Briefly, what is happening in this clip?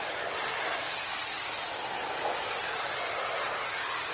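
High-pressure water jet from a jet-pump spray gun hissing steadily as it blasts the fins of a split-type air conditioner indoor unit's coil, washing out caked-on dust.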